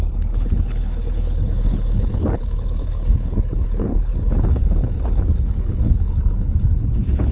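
An all-terrain vehicle's engine running with a steady low rumble, with a couple of light knocks partway through.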